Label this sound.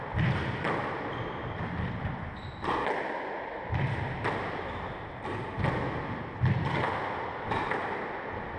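squash ball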